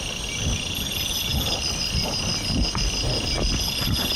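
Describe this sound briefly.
Night insects chirping in repeating trills, over rustling, soft knocks and scuffs from wild boar and their piglets rooting and moving through dry grass and leaf litter.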